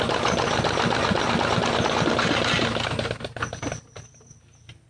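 Small Chinese diesel engine running with a fast, even clatter, then shut off about three seconds in, running down and stopping within about a second.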